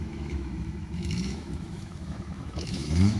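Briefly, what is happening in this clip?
Suzuki 4x4 jeep engine revving up and down in repeated surges under load as it climbs a steep, loose dirt slope.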